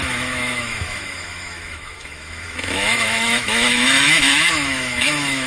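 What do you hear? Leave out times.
Dirt bike engine revving up and down again and again as it rides a motocross track.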